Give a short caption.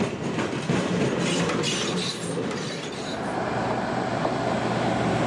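Train passing slowly on electrified track: wheels click over rail joints.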